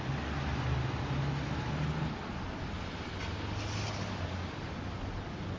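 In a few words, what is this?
train horn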